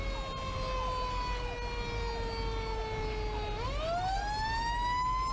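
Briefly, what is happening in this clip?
A fire engine's Federal Q2B mechanical siren coasting slowly down in pitch.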